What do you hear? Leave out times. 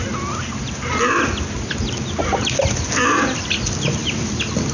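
Chickens clucking and calling now and then.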